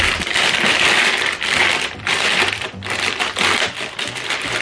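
Clear plastic packaging bag crinkling and crackling as it is handled in the hands, with one sharper crackle a little before four seconds in.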